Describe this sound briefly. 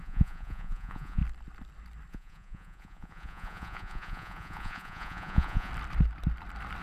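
Wind buffeting the microphone of a camera carried down a ski slope.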